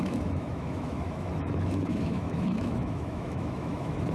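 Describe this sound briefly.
Inside a car's cabin while driving through a blizzard: steady low rumble of engine and road noise, rising and falling a little.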